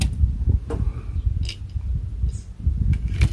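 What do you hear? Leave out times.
A pellet is loaded into the single-shot tray of a Dynamic Air Rifle GEN3 .22 PCP air rifle, with a series of sharp metal clicks and clacks from the rifle's action and the tray.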